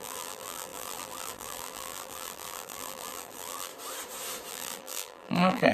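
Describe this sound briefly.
A paintbrush's bristles rubbing and scrubbing over the canvas in quiet repeated strokes, blending wet paint.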